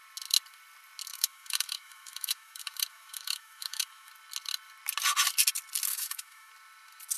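Small precision screwdriver clicking and scraping against the tiny frame screws of an LG K50S smartphone as they are backed out: a run of sharp little clicks, with a longer scratchy stretch a little past the middle.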